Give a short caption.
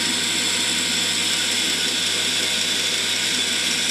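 Charnwood B350 bandsaw running steadily as its blade cuts a curve through a block of pine.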